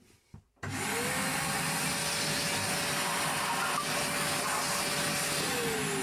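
A 1000-watt shop vacuum plugged into a newly wired wall socket and switched on, after a few clicks as the plug goes in. Its motor spins up a little over half a second in with a rising whine, runs steadily, then winds down with a falling whine near the end. It runs, which shows the socket is live and working.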